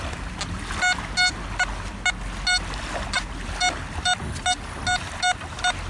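XP ORX metal detector with an elliptical HF coil giving a string of short target beeps, all at the same pitch and irregularly spaced, as the coil sweeps over sand. The beeps are the detector's signals from small buried targets.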